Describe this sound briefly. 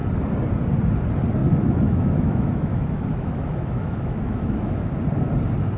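Twin-engine jet airliner climbing out just after takeoff, its engines a steady low rumble heard from a distance, mixed with wind noise on the microphone.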